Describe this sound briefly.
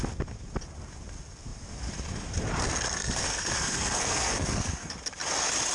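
Skis sliding and scraping over firm, wind-packed snow with wind buffeting the microphone; the hiss swells and eases in waves as the skier turns.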